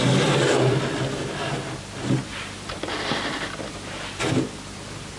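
Hands handling a plastic Rainbow Loom and its rubber bands: a rustling scrape about half a second in, then a few softer rubbing and scraping sounds.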